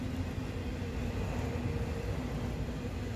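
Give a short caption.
Autorack freight train rolling past with a steady rumble of wheels on rail.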